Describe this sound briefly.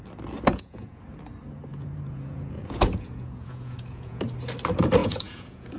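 Scattered sharp plastic clicks and knocks of a car side mirror's wiring connector and mirror being worked free from the door.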